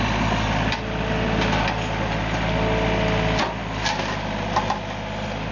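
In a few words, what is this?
excavator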